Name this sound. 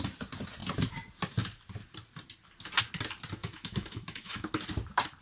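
dog claws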